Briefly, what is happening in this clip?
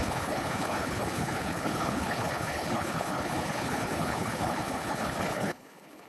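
River water rushing steadily over rapids.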